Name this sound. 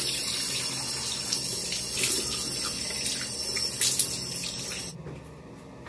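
water tap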